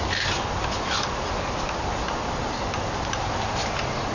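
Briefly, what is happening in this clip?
Vintage Montgomery Ward 30-day key-wound pendulum schoolhouse wall clock ticking, its clockwork movement running.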